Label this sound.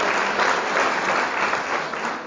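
applause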